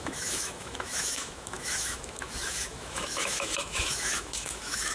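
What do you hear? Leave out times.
An onion being cut with a knife on a wooden chopping board and its dry, papery skin peeled and torn off by hand.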